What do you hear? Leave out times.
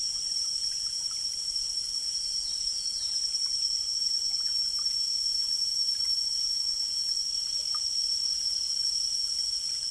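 Steady high-pitched drone of forest insects, several shrill tones held without a break.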